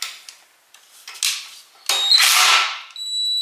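Cordless impact wrench driving the forcing screw of a harmonic balancer puller on a GM 10-bolt rear axle's pinion yoke: a few light metal clicks, a short burst from the wrench about one and a half seconds in, then its motor whines and it hammers steadily from near the end. The yoke is rusted onto the pinion.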